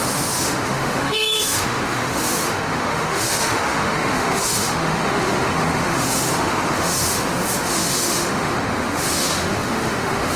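Steady street traffic noise with hissing swells every second or so, and a short horn toot about one and a half seconds in.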